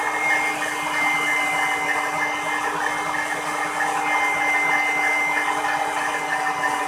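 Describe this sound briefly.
Electric stand mixer running steadily at speed, its beater whipping eggs, sugar and oil into batter in a stainless steel bowl: a constant motor whir with a steady whine.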